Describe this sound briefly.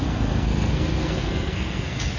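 Street traffic: motor vehicle engines running and passing in a steady low rumble.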